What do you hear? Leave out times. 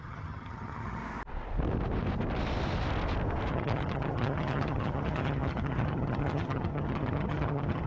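Wind buffeting the microphone as a loud, even roar.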